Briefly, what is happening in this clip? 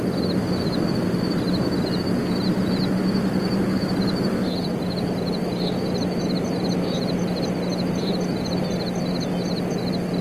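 Outdoor ambience: an even rushing noise with a steady low hum beneath, and rapid, high-pitched chirping repeating throughout.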